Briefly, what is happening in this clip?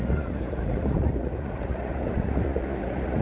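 Shallow surf washing and churning around the legs, with wind buffeting the microphone.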